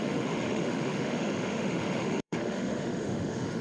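Handheld cassette-gas torch burning steadily, its flame blowing against the side of a camping kettle to heat the water inside: an even, continuous hiss. The sound breaks off for an instant about two and a half seconds in and resumes unchanged.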